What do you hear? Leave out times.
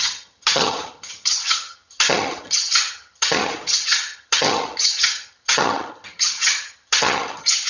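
3D-printed spring-powered blaster pistol being primed and fired over and over.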